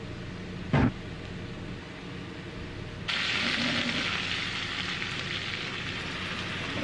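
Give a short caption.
Food frying in a nonstick pan.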